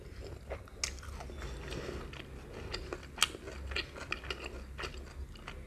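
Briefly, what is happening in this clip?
Close-miked chewing and wet mouth sounds of someone eating rice and curry by hand, with many scattered sharp clicks and small smacks.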